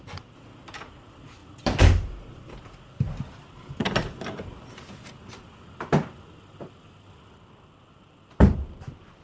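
Scattered knocks and thumps of someone moving about inside a travel trailer, irregularly spaced. The loudest comes about one and a half seconds in and another near the end.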